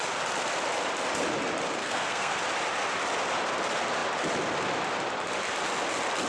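Firecrackers and fireworks going off on the ceremonial cart in a dense, unbroken barrage of rapid bangs with no pauses.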